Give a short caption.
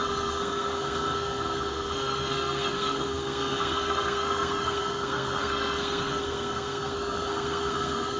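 Sandblasting cabinet: the blast gun hissing steadily as compressed air and abrasive strike rusty pressed-steel toy parts, over a steady hum.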